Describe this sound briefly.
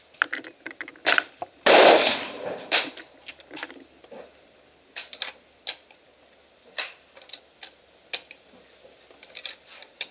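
Irregular gunshots on an outdoor firing range: many sharp reports at uneven intervals, some loud with a short echoing tail and others fainter, as if from several guns on the firing line.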